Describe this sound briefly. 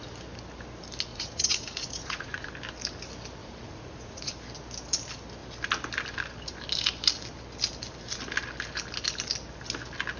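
Eggshells crackling and snapping as hard-boiled eggs are cracked and peeled by hand, in irregular small bursts.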